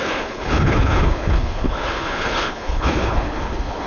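A person breathing close to the microphone, two soft breaths, with a low wind rumble on the microphone about a second in.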